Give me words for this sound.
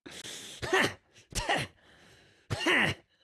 AS012949 excitement
voice of user AS012949
provocation, male, incitation, voice, wordless, instigation, incitement, human, man, excitement, vocal